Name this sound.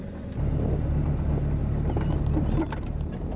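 vehicle engine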